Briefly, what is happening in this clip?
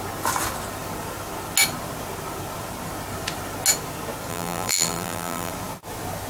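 Stainless steel pipes being handled and set down: a run of light ticks.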